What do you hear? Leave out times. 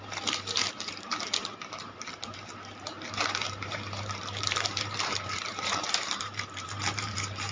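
Clear plastic snack bags crinkling and rustling in the hands as egg-fried macaroni and cilor are squeezed out onto a plate, in many short crackly bursts, over a steady low hum.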